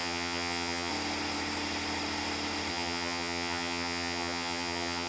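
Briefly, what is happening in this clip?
Chainsaw engine running at a steady high pitch, held without letting up for the whole stretch.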